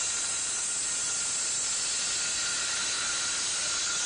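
Ryobi ONE+ 18-volt circular saw, run on 12 volts from a car battery, cutting straight through a piece of 1x3 board: a loud, steady cutting noise over the motor's whine, with no bogging.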